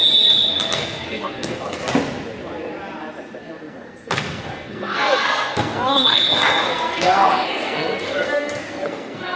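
Referee's whistle, a short steady shrill blast, signalling the serve. It is followed by the thumps of a volleyball being hit during the rally, and a second whistle blast about five and a half seconds in ending the rally. Spectators shout and cheer in the echoing gym.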